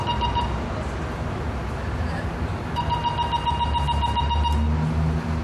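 Low, steady engine rumble with a rapid high beeping over it, about eight beeps a second. The beeping comes briefly at the start and again for nearly two seconds from about three seconds in.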